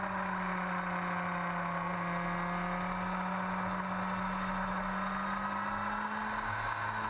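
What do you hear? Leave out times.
Yamaha R1's inline-four engine running under way at steady part throttle, its note rising and falling gently in pitch, with wind and road noise rushing past the low-mounted camera.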